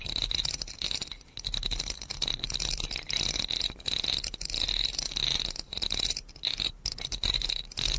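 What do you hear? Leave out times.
Close-miked ASMR trigger sounds: a dense, unbroken run of rapid small scratches and clicks.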